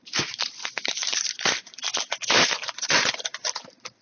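Foil trading-card pack wrapper torn open and crumpled by hand: dense crinkling and crackling, with the three loudest crunches in the second half.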